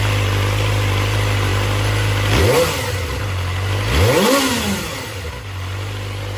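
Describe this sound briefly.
Kawasaki Ninja ZX-25R SE's 250 cc inline-four engine idling steadily.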